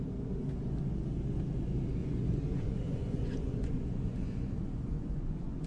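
A 15,000 BTU RV air conditioner running with a steady low hum.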